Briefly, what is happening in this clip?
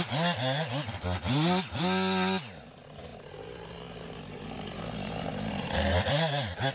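Husqvarna 455 Rancher two-stroke chainsaw cutting into a log, its engine revving up and down in several bursts with steadier running between.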